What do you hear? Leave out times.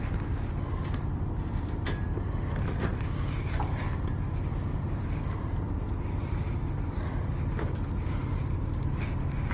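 Road train's diesel engine idling steadily with a low hum, under scattered knocks and scrapes from handling the sign.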